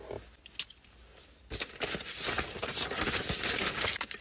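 Sheets of paper rustling and crinkling as they are handled and shuffled, starting about one and a half seconds in and stopping shortly before the end.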